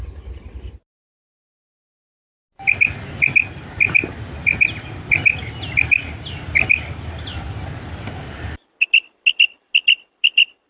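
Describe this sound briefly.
Female common quail calling.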